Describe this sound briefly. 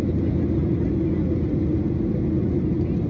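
Cabin noise of a jet airliner in flight: a loud, steady, low rumble of engines and rushing air heard from inside the passenger cabin.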